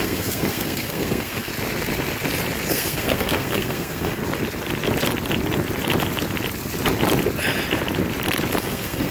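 Wind rushing over the microphone of a moving kick scooter, a steady low rumble, with tyres rolling over a wet dirt road. Scattered sharp clicks and crunches come from the wheels and gear.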